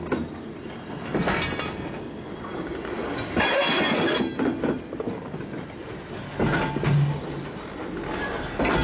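Freight wagons rolling slowly over the rail, their wheels clattering across a rail joint. The loud clatter comes as each bogie passes, about every two to three seconds, with steady rolling rumble in between.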